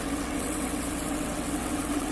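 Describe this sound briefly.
Wood-Mizer LT35HD portable sawmill's engine running steadily.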